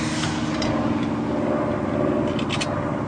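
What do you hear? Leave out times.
An engine running steadily at an even pitch, with a few light metallic clicks as an Allen wrench tightens a screw in a steel stand leg.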